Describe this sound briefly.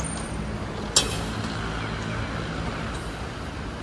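City street traffic: a steady low rumble of passing vehicles, broken by a few short, sharp hisses and clicks.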